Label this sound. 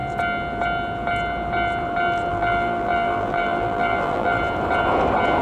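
train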